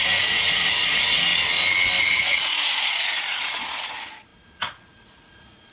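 Angle grinder grinding down a weld seam on sheet-steel firewall, running steadily, then let off about two and a half seconds in and winding down over a second or so. A single sharp click follows near the end.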